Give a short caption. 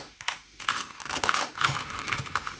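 Candy-coated M&M's chocolates clicking against one another and sliding over a molded paper plate as fingertips push and sort them: a steady run of small, irregular clicks.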